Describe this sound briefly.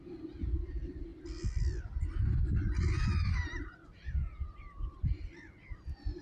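Gulls calling.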